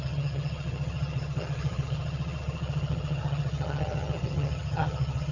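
Honda PCX scooter's single-cylinder engine running at low revs, a steady rapid low pulse. A faint high chirping repeats over it for a few seconds at the start and again about four and a half seconds in.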